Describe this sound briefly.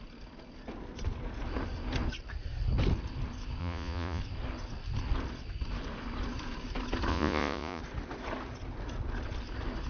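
Mountain bike riding fast down a dirt trail: tyre noise, wind rumble on the mic and the bike rattling and knocking over rough ground.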